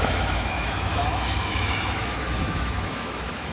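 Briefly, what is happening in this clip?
Steady low outdoor rumble with faint crowd chatter in the background.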